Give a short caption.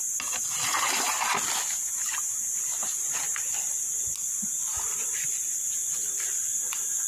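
Steady, high-pitched drone of tropical forest insects.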